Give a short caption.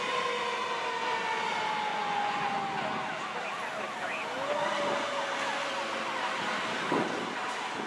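Fire apparatus sirens wailing.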